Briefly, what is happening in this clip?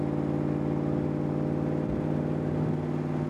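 Roush 427SR V8 in a Superformance MkIII Cobra replica, heard from the passenger seat of the open car.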